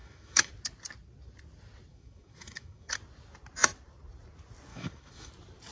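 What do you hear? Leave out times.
Hunting rifle being handled: a string of sharp metallic clicks and clacks.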